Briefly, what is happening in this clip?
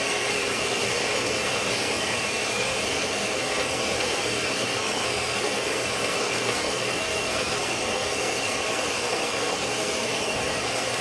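Metal lathe running under load as its tool takes a heavy roughing cut on a steel bar: a steady machine whine with the hiss of the cut.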